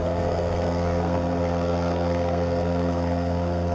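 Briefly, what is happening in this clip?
Pitts S-1S aerobatic biplane in flight: its engine and propeller running hard under heavy wind rush on a wing-mounted camera.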